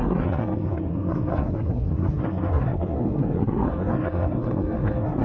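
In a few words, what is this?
wind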